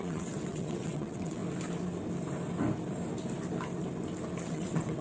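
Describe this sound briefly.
A hand squishing and turning wet chicken marinade of curd and spices in a steel pot.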